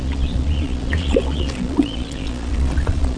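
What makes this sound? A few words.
fishing lure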